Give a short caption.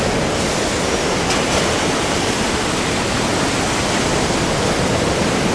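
Stormy ocean.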